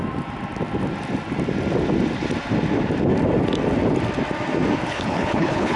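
MÁV class V43 electric locomotive accelerating with a passenger train, a steady electrical hum growing louder as it draws near, with gusty wind noise on the microphone.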